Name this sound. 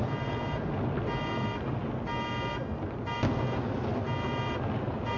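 car alarm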